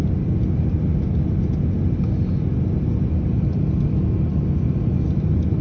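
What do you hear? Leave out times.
Steady cabin noise of a jet airliner in cruise, engine and airflow noise heard through the fuselage.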